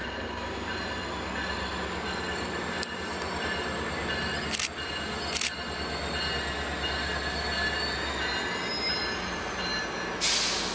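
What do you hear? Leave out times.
A diesel-hauled commuter train with bi-level coaches approaches and grows steadily louder.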